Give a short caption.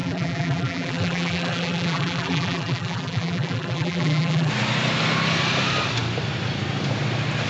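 Side-by-side UTV engines: a steady low engine drone.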